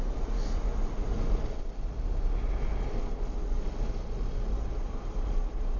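Steady low wind rumble and road noise in the open cockpit of a Honda S660 Modulo X Version Z cruising with its roof off.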